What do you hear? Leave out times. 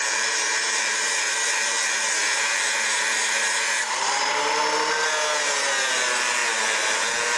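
Handheld angle grinder running, its disc grinding the paint off the hand-truck's painted frame tubing down to bare metal to prepare it for welding.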